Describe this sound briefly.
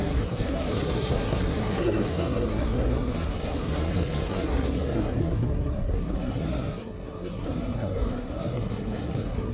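Loud wind buffeting the microphone of a camera mounted on a hang glider in flight, rushing and easing off several times as the airflow changes.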